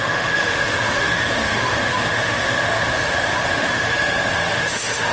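EMD two-stroke diesel engine of a GT36HCW locomotive running steadily under power as the train gathers speed, heard from the cab, with a steady whine over the engine drone and the rumble of wheels on rail. A brief high hiss comes about four and a half seconds in.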